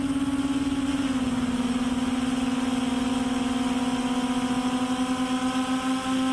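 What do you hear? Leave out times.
MJX Bugs 5W quadcopter's brushless motors and propellers humming loudly in flight, picked up close by the camera mounted on the drone. The pitch is steady.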